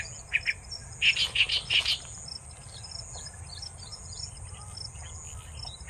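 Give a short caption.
Insects buzzing in a steady, high, pulsing drone.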